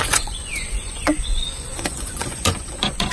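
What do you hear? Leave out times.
Scattered clicks and knocks from fishing tackle being handled in a wooden boat.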